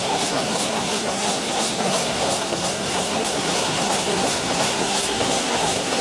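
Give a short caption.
An 800 hp triple-expansion steam engine running steadily at close range, its cranks and rods turning with a fast, even rhythmic clatter.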